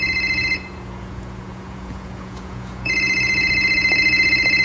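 Telephone ringing with a fast trilling ring in a ring-and-pause cadence: one ring stops about a second in, and after a pause of about two seconds the next ring starts about three seconds in.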